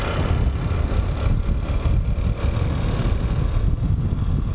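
Yamaha motorcycle riding along a street: the engine runs steadily under a heavy, fluctuating low rumble of wind on the microphone.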